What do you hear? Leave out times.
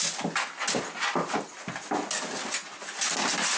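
A miniature pinscher and a Doberman play-fighting: irregular bursts of dog noises and scuffling.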